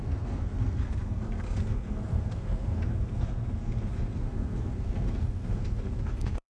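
Vehicle cabin noise on a rough dirt road: a steady low rumble with continuous rattling and clicking from the vehicle's body and loose parts. It cuts off abruptly to silence about a second before the end.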